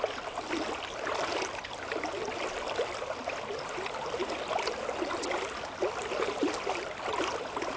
Mont-Saint-Guibert, Belgique - The river Orne
Recording of the river Orne, in a pastoral scenery.
Recorded with Lu-Hd binaural microphones.